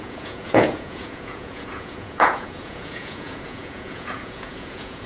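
Two sharp clinks of a hand tool striking stone, about a second and a half apart, each with a short ring, while mortar is worked around the stones of a rubble-stone pillar; a faint tick follows later.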